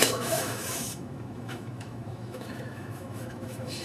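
Non-woven fabric wrapping rustling as it is pulled off a boxed device. The rustle is loudest in about the first second, then fades to faint, scattered rustles of handling.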